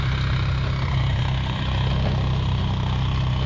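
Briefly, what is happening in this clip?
ATV engine running steadily at low speed while towing loaded trailers over snow, heard from a trailer behind it.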